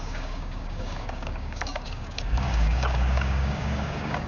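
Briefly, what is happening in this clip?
Handling noise from a plastic toy fire engine being picked up and turned over in the hands: scattered light clicks and knocks.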